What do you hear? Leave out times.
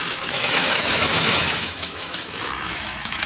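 Plastic dominoes toppling in a chain on a wooden floor.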